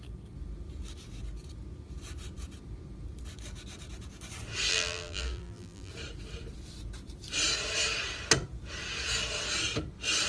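Paper slip used as a feeler gauge rubbing and scraping as it is drawn through the gap between a 3D printer's gantry end block and the aluminium frame extrusion, with the gantry pushed along. It comes as several scraping strokes in the second half, with one sharp click among them, while the gantry-to-frame gap is checked after tightening.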